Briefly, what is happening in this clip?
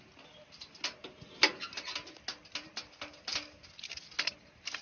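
Irregular crackling and clicking of dry wood: kindling sticks being handled and snapped beside a small wood-burning tent stove with a fire going.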